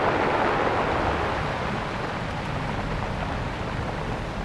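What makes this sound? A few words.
noise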